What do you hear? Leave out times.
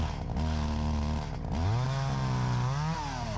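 Two-stroke chainsaw revving up and cutting through a piece of wood, speeding up and dropping back several times, over a steady low engine idle.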